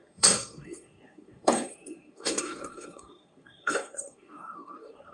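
Metal spoon clinking and scraping against an aluminium pressure-cooker pan and a steel cup while boiled chickpeas are spooned out. The clinks come in a series about a second apart.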